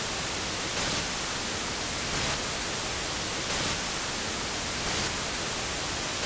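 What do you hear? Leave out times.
Loud, steady hiss of static noise covering the sound track.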